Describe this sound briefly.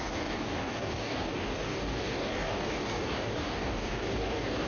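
Loaded stone hopper cars of a freight train rolling across a steel trestle: a loud, steady rumble and rattle of wheels on the rails and the bridge, with brief high wheel squeals now and then.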